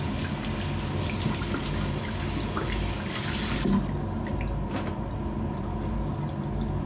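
Bathroom sink tap running water into the basin, shut off about three and a half seconds in with a single knock; a few faint handling clicks follow.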